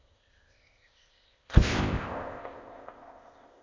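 A single gunshot about two seconds in: a sharp crack followed by a long echoing tail that fades away over about two seconds.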